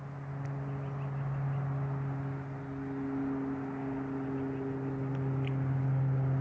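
A vehicle engine running with a steady low hum, its pitch drifting slightly.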